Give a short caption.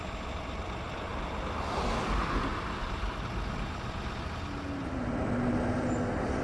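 Heavy Mack diesel truck engines running under load.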